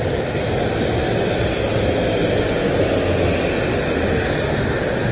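Steady city traffic noise, mostly a low rumble without distinct events.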